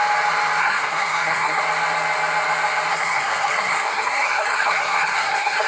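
H0-scale model ST44 diesel locomotive running slowly along the track, a steady mechanical whir with a low hum.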